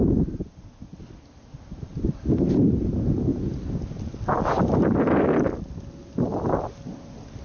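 Loose tin sheets rattling and rumbling in the wind, in two louder bursts about four and a half and six and a half seconds in, over gusts of wind buffeting the microphone.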